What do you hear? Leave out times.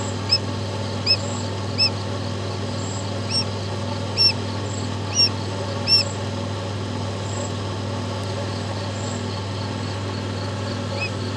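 A newly hatched quail chick peeping.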